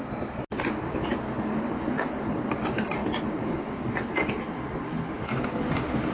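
Light, scattered clinks and clicks of a metal spoon against glass as sauce is scooped from a glass jar into a glass bowl, about ten taps at irregular intervals, the loudest a little past the middle.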